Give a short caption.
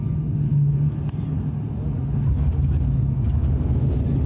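Cabin noise of an ATR 72-600's twin Pratt & Whitney PW127M turboprops on final approach.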